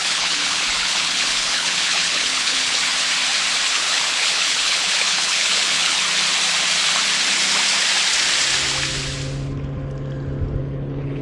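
Small waterfall splashing down a rock face into the sea loch: a steady hiss of falling water. About two-thirds of the way through it cuts off suddenly and a steady low hum takes over.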